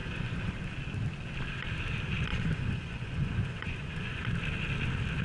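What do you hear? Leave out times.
Mountain bike rolling fast down a packed-dirt trail: a steady rumble of tyres and wind.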